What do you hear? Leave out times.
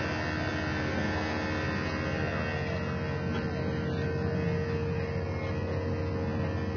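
A steady low hum with a fainter, higher held tone above it.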